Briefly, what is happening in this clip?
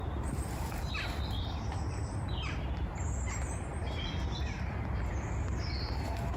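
Wind rumbling on the microphone.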